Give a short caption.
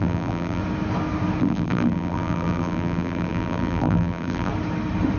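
DMG Gildemeister Twin 65 twin-spindle CNC lathe running: a steady machine hum with a constant higher whine, broken by a handful of short sharp clunks and clicks.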